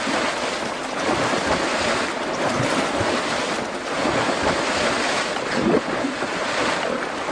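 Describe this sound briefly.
Two hippopotamuses fighting in water: heavy, irregular splashing and churning water as their bodies and open jaws crash together.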